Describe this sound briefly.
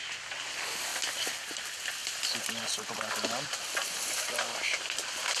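Dry marsh reeds rustling and crackling close to the microphone, a steady hiss full of sharp clicks.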